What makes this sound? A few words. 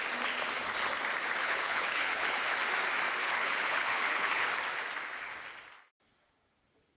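applause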